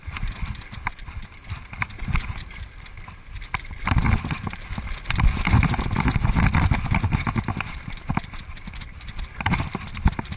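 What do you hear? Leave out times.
Mountain bike riding fast down a dirt singletrack: tyres crunching over dirt and gravel, and the bike and camera mount rattling and clattering over bumps in uneven surges.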